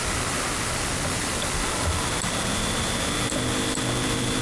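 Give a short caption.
Computer mouse clicking, about seven short, sharp clicks at irregular spacing, over a steady low hum.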